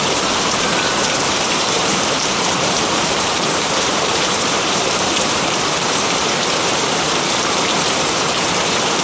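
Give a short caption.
Steady heavy rain falling, an even hiss with scattered faint drop ticks.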